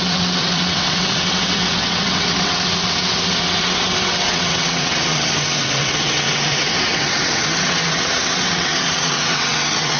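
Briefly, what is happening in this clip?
John Deere super farm pulling tractor's turbocharged diesel engine at full throttle dragging the weight-transfer sled, its pitch slowly sagging as the load builds.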